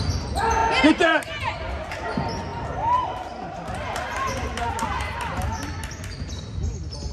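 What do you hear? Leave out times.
Basketball game play in an echoing school gym.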